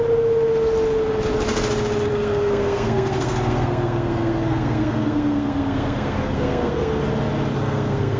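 Inside a 2004 New Flyer DE60LF hybrid articulated bus: the GM-Allison EP50 hybrid drive's electric whine falls slowly and steadily in pitch as the bus slows, and a second falling whine starts near the end. Under it runs the steady low hum of the Caterpillar C-9 diesel, with a couple of brief hisses in the first few seconds.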